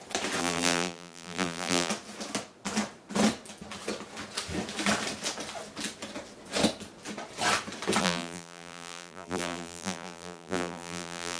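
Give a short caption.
Cardboard shipping box being opened by hand: packing tape worked loose and torn, the box scraped and knocked about, and its flaps and crumpled kraft packing paper rustling, in an irregular run of short scratchy and ripping noises.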